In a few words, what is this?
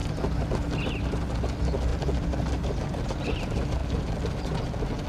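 bird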